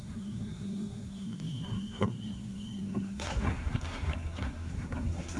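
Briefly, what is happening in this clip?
Bixpy Jet electric kayak motor running with a steady low hum.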